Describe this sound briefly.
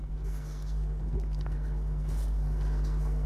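A steady low mechanical hum, with soft rustling of a cloth towel and a few light clicks as a thermos lid is handled.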